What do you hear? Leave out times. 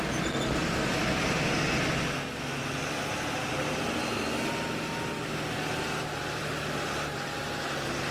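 A Fendt 930 Vario tractor's six-cylinder diesel engine running steadily under load while it hauls a dumper trailer.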